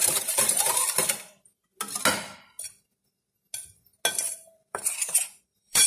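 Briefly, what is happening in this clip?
A utensil stirring and beating in a mixing bowl: a few clinks.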